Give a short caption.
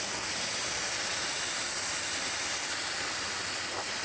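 LVLP spray gun spraying 2K urethane primer.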